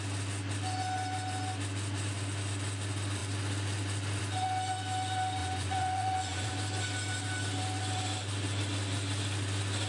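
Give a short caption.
Boxford lathe running with a cutting tool turning a metal bar: a steady motor hum with an on-and-off whine from the cut.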